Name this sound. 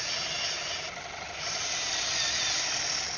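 RC excavator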